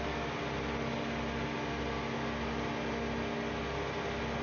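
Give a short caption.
Marina travel hoist's engine and hydraulics running steadily while it lowers a boat in its slings into the water. The pitch of the machinery shifts a few times as the levers are worked.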